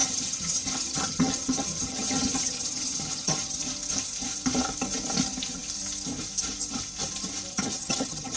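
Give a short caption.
Raw rice being stirred with a wooden spatula in smoking-hot olive oil in a stainless steel saucepan, coating the grains before the water goes in: a steady sizzle with irregular scrapes and clicks of the spatula against the pan.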